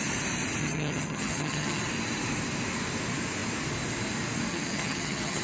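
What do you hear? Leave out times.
Rubber hose production line machinery running: a loud, steady mechanical rushing noise with a faint, thin high whine held throughout.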